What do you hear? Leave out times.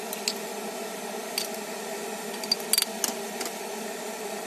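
Scattered sharp clinks and scrapes of a spatula and an aluminium frying pan against the pan and a plate, over a steady hum.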